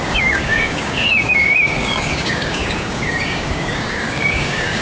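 A songbird singing: quick warbled whistling phrases and chirps, over faint outdoor ambience.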